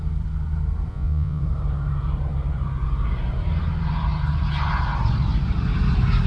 Glenshire, York, UK - Motorcycle Wheelie World Championship 2018 ...
Motorcycle Wheelie World Championship 2018 ... Elvington ... Standing start 1 mile ... open lavalier mics clipped to sandwich box ... very blustery conditions ... positioned just back of the timing line finish ... all sorts of background noise ...
18 August 2018, 14:00